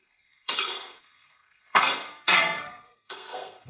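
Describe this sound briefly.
Metal spatula scraping and knocking against a wok while stir-frying, about seven sharp strokes that each ring briefly.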